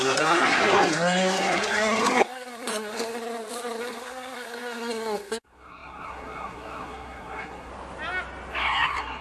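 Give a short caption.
A run of animal calls.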